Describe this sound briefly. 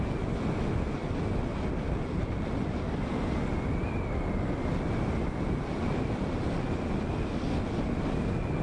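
Wind rushing over a helmet-mounted microphone on a moving motorcycle: a loud, steady rush with the bike's engine and road noise beneath it and a faint high whine that drifts slightly in pitch.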